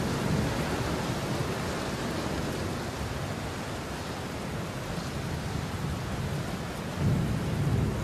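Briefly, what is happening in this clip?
Thunderstorm: steady rain with several low rolls of thunder.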